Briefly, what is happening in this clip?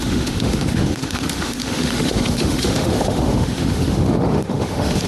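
Heavy rain and gusting wind buffeting an action camera's microphone in a storm, a dense steady rumble, with many sharp ticks of raindrops striking the camera.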